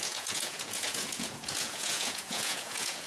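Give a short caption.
Three-and-a-half-week-old Dalmatian puppies playing: a busy, irregular run of short scuffles, clicks and crinkles as they scramble over the blanket and newspaper, mixed with soft puppy grunts and squeaks.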